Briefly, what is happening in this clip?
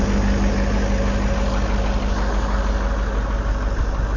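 AM General 6.5-litre V8 diesel of a 1995 M998 Humvee idling steadily.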